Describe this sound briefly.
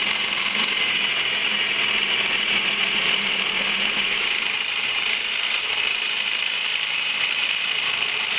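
Corded reciprocating saw cutting through a riding mower's steel frame.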